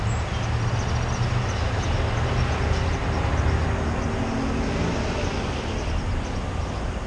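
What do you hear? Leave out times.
Low, steady engine drone.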